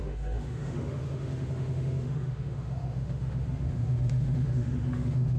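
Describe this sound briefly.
A car engine running with a deep, steady rumble.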